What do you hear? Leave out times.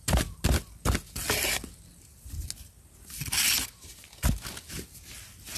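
Digging in soil around wild yam tubers.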